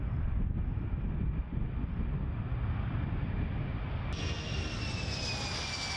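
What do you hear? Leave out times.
Boeing C-17 Globemaster III's four turbofan engines.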